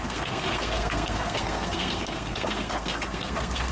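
Hail falling: many quick, sharp taps scattered over a steady hiss, with a low rumble underneath.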